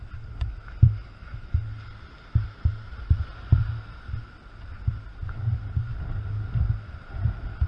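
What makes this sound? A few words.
wind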